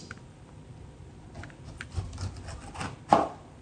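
Large kitchen knife cutting the rind off a pineapple: faint scraping cuts and a few sharp clicks, the loudest about three seconds in.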